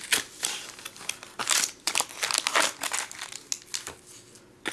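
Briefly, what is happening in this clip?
Plastic shrink-wrap and foil card-pack wrappers crinkling and tearing as a box of trading cards is unwrapped and its packs opened, in irregular bursts of rustling.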